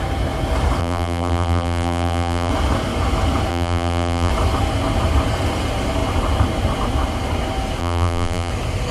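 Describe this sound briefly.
Disney Resort Line monorail train running along its elevated track overhead.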